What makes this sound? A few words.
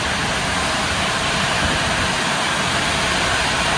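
car wash dryer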